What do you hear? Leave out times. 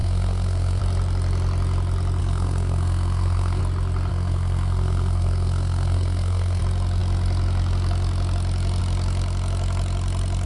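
Machinery of a biomass gasifier power plant running: a steady, unchanging low drone.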